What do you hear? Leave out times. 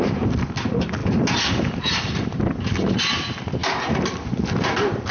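Shuffling footsteps and irregular knocks and clicks over a rough, uneven rumble on the microphone.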